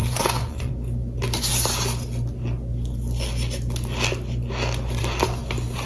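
Close-up crunching and chewing of baked cornstarch chunks (toasty powder), with irregular sharp crunches a few times a second over a steady low electrical hum.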